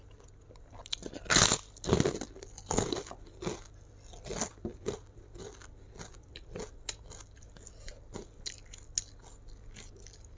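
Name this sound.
chewing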